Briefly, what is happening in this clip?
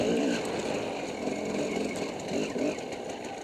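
Dirt bike engine heard up close from the rider, revving up and down continuously as it is ridden along a rough trail, with occasional sharp knocks.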